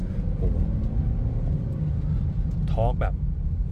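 Inside the cabin of a BMW X3 xDrive20d, its 2.0-litre four-cylinder diesel is pulling under acceleration, a steady low rumble mixed with tyre noise from the wet road.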